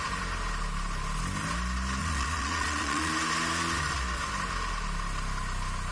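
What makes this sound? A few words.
car engine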